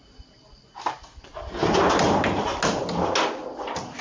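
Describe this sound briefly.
Corrugated metal roofing sheets being handled and laid on a bamboo roof frame, scraping and clattering in loud bursts.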